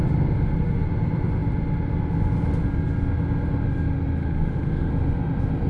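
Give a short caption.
MAN NL323 Lions City city bus's diesel engine and drivetrain running steadily under way, heard from inside the bus with road rumble. The engine notes shift slowly in pitch.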